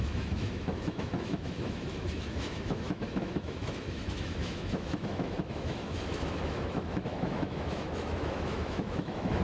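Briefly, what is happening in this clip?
Freight train of tank cars passing close by.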